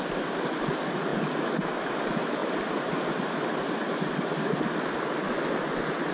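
Steady rushing of a shallow rocky mountain stream, with two brief knocks, one just after the start and one about one and a half seconds in.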